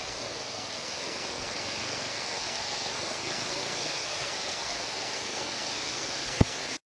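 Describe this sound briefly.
Steady high hiss of breaking ocean surf.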